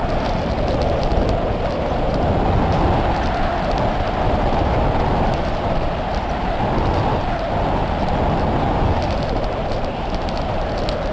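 Bobsleigh's runners speeding down an ice track: a loud, steady rushing rumble with scattered rattling ticks.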